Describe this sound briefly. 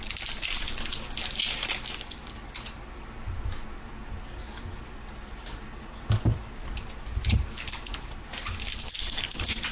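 Baseball cards being handled and flipped through, with crisp rustling and crinkling.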